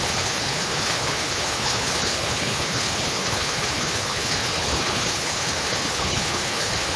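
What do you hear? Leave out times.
Waterfall running at high flow after heavy rain, its water cascading down steep rock slabs: a steady, unbroken hissing rush.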